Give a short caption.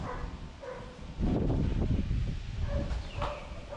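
Wind buffeting the microphone in gusts.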